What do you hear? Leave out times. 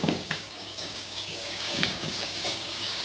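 Crumpled kraft paper bag rustling and crinkling as a CYCJET ALT360 handheld inkjet printer is pressed against it and rolled across, with several short rustling swells.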